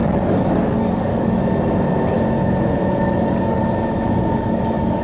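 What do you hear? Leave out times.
Singapore MRT electric train running, heard from inside the carriage.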